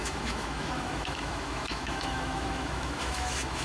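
A few sparse, light metallic clicks as the parts of a split Yamaha RX100 engine's gearbox are handled, over a steady low hum.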